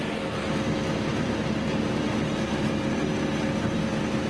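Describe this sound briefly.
John Deere 6430 tractor's six-cylinder diesel running steadily, heard from inside the cab, driving a John Deere CX15 flex-wing rotary cutter that is shredding corn stalks.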